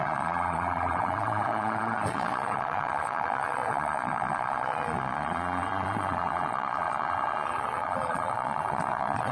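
Police car sirens sounding continuously, a dense, fast-warbling wail that holds steady throughout.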